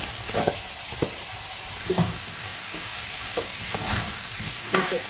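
Diced liver and sliced onions sizzling in oil in a pot while a spatula stirs them, scraping and knocking against the pot about six times.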